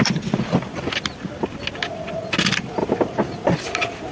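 Small clicks and knocks of hands handling a jointed wooden lamp arm, fitting a metal screw and washer into one of its pivot joints and moving the wooden sections. The taps come closer together a little past halfway.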